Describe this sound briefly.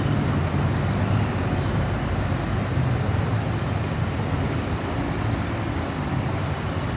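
Steady rush of river water churning over rocks.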